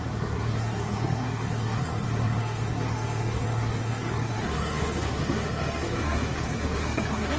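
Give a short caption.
The engine and hydraulic drive of a towable car-shell baler running steadily.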